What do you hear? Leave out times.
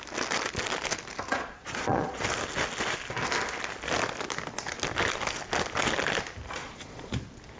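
Clear plastic packaging being handled and crumpled, crinkling and crackling irregularly.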